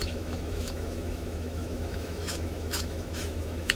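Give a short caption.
Pocket knife slicing chips off a block of basswood: a run of short, irregular cuts and snicks while the waste wood is roughed away. A steady low hum lies underneath.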